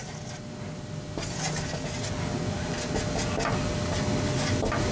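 A Sharpie marker being drawn across a car engine cover as a signature is written: faint, scratchy rubbing with a few small clicks.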